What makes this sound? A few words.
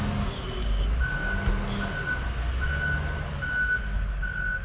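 backup alarm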